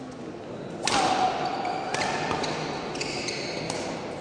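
Badminton play on an indoor court: one sharp racket hit about a second in, with a brief ringing after it, followed by several short high squeaks typical of court shoes on the floor.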